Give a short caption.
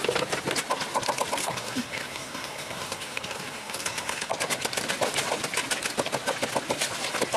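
Several small black pigs eating shredded banana stem, with rapid, wet crunchy chewing and chomping that comes in quick runs.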